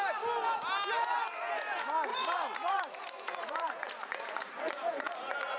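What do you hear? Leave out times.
A crowd of spectators shouting and cheering at once, many raised voices overlapping without a break, calling encouragement to grapplers on the mat.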